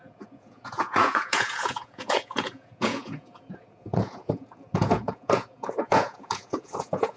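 Plastic shrink wrap being torn and crumpled off a sealed trading-card box. It is a run of irregular crackling and crinkling that starts about half a second in and carries on in quick bursts.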